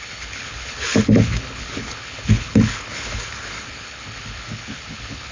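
Two short clusters of sharp clacks about a second apart as a water brush pen is set down on the desk and a wax watercolour crayon is picked up, then faint, irregular scratching of the wax crayon on paper.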